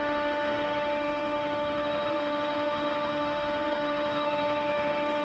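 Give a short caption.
Steady machinery hum from water treatment plant equipment, a continuous drone holding several fixed pitches with no rhythm or change.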